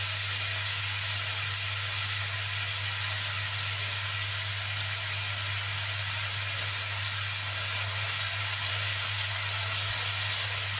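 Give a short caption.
Ground meat sizzling steadily in a nonstick frying pan while it is stirred, over a steady low hum.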